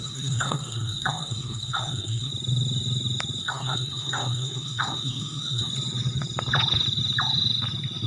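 Night crickets trilling in one steady, shrill high tone. Over them come short falling chirps, two or three at a time, and a few faint clicks.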